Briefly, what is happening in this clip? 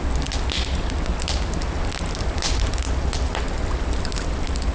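Wood campfire crackling, with irregular sharp pops and snaps.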